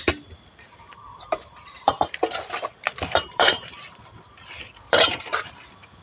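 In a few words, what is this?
spoon and pot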